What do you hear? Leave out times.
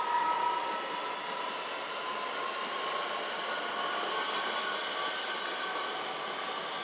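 Öresundståg electric multiple unit pulling away.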